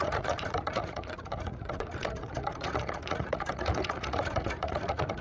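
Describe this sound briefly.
Golf clubs rattling and clicking against each other in a golf bag on a moving golf cart, with a few sharper knocks among the constant irregular clatter.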